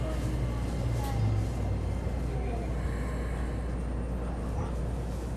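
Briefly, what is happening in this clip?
Cabin running sound of a Keikyu New 1000 series train with a Toyo IGBT-VVVF inverter. The inverter and traction-motor whine falls in pitch as the train slows toward the next station, over a steady low rumble, with a few sharp wheel-and-rail clacks.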